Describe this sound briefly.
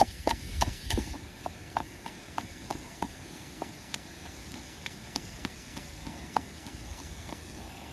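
Wooden pestle pounding chili and garlic in a wooden mortar.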